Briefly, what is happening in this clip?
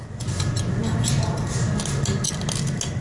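A slender metal pick scraping and ticking against a cast aluminum piece as leftover plaster investment is dug out of its crevices: irregular small scratches and clicks.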